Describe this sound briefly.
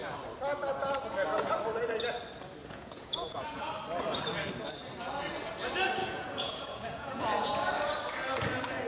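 Basketball bouncing on a hardwood court, with players' and spectators' voices calling and chatting throughout, echoing in a large sports hall.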